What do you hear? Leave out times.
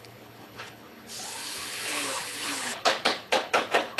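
Workshop tool sounds.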